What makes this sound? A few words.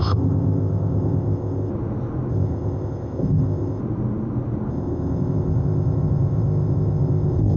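car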